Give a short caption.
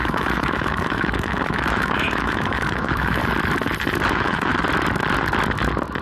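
Steady rush of wind and road noise from a road bike in motion, with passing car traffic.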